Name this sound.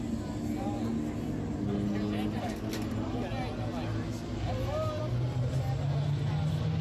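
race car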